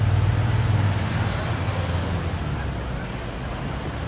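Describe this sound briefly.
City road traffic ambience.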